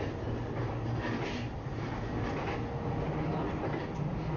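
Running noise of a JR E233-series electric train heard from inside, behind the cab: a steady low hum with a few sharp clicks of the wheels over the rails.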